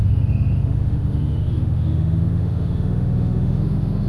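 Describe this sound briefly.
A vehicle accelerating.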